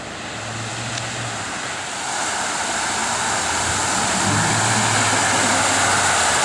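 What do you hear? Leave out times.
Ford Raptor pickup truck driving through a flooded street, its tyres throwing up spray.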